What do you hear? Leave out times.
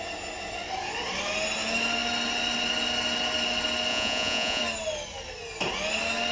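Bridgeport X-axis power feed motor driving the mill table.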